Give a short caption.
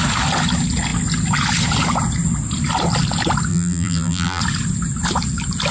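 Shallow muddy water sloshing and splashing irregularly as hands and arms grope through it and the mud beneath, feeling for fish.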